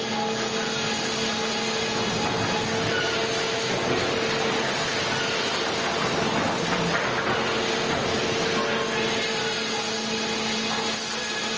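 Grey Series 2000 flitching and resaw bench running: the saw cutting timber while its motors and roller conveyors keep up a loud, steady din with a constant hum.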